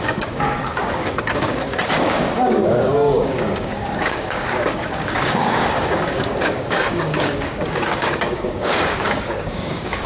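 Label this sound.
table hockey game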